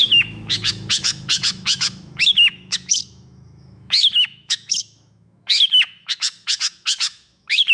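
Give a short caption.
Long-tailed shrike (pentet) calling excitedly.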